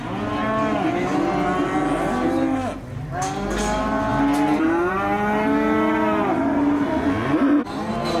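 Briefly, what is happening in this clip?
Many young cattle mooing and bellowing over one another, their calls overlapping almost without a break.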